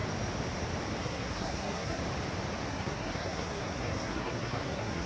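Steady, even rushing background noise of a large hall, with no distinct sounds standing out.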